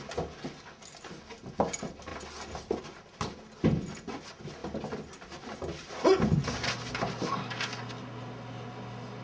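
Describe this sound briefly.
Two men grunting, yelping and straining as they wrestle.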